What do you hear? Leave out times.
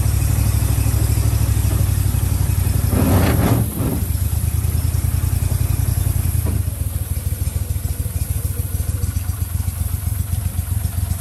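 Gator Tail shallow-water mud motor driving an aluminum crawfish skiff, running steadily under way.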